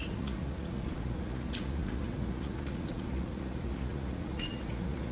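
A metal fork clinking and scraping against a ceramic plate about five times as food is picked up, with the sharpest clink near the end, over faint soft eating sounds.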